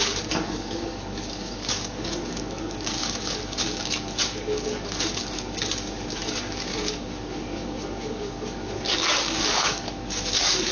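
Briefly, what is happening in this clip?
Plastic bag sheeting rustling and crinkling while a kitchen knife cuts strips from a soft slab of homemade toilet-bowl gel laid on it, with scattered soft scrapes and handling noises.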